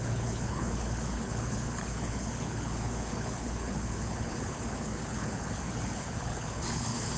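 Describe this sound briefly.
Outdoor ambience.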